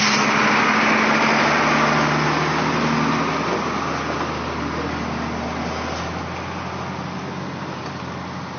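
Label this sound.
truck engine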